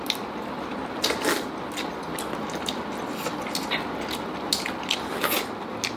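Close-miked eating sounds: people chewing and smacking their lips over chicken curry, with many irregular sharp clicks.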